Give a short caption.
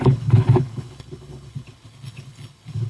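Metal palette knife scraping along the dried hot-glue edge of a watercolour paper pad, in irregular strokes with small clicks, mixed with the rustle of the pad being handled.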